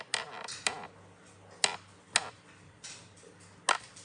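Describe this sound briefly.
Irregular light clicks and knocks, with a couple of brief swishing sounds, over a faint steady hum: objects being handled.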